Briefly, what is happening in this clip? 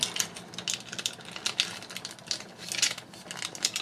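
Irregular light clicks and rattles of plastic parts as hands work the joints and panels of a Takara Tomy Masterpiece MP-47 Hound Transformers figure during transformation.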